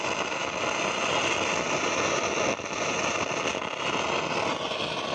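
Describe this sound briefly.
Loud static hiss with scattered crackles from the speaker of a 1960s GE AM/FM tube-transistor hybrid table radio while its circuit board is probed.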